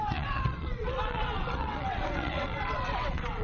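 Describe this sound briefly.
Men's voices shouting and calling out across a football pitch during play.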